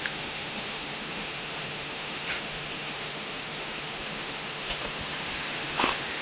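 Steady high-pitched chorus of insects, with a faint knock about five and a half seconds in.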